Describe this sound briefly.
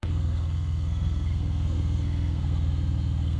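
Porsche 911 Turbo's flat-six engine idling steadily with a deep, even note.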